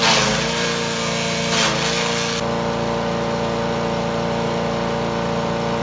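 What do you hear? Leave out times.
SuperHandy mini wood chipper's 7 HP 212cc gas engine running steadily.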